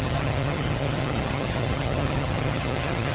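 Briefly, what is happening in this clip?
Ocean surf washing in steadily, with wind rumbling on the microphone.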